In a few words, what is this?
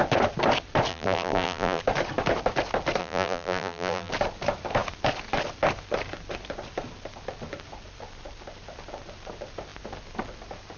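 taps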